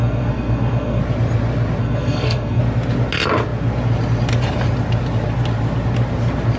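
Small clicks and handling noises from a plastic microwave door-switch holder and multimeter test leads being moved about on a countertop, with one louder clack about three seconds in, over a steady low hum.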